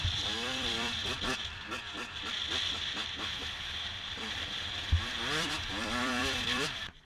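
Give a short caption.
Yamaha YZ 125 two-stroke motocross engine revving up and down as the bike is ridden over a rough track, heard from the rider's helmet with wind noise.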